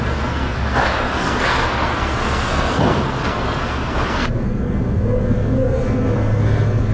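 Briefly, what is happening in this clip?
Ice hockey play: skates scraping the ice in two stretches, the first cutting off suddenly.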